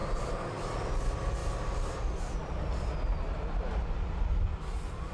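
Diesel engine of an 8x8 Tatra trial truck running under load as it crawls up a steep sandy slope: a steady, heavy low rumble, with a faint high whine that rises and then falls over the first few seconds.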